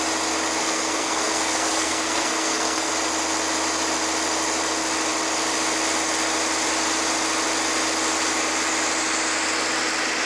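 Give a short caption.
Massey Ferguson tractor's diesel engine running steadily, driving a slurry pump, with a constant mechanical hum.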